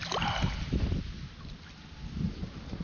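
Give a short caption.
Wind buffeting the microphone in uneven gusts.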